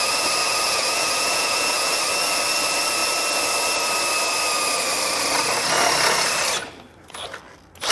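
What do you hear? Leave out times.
Cordless drill with a 3/8-inch bit boring out a hole in a vehicle's metal frame bracket.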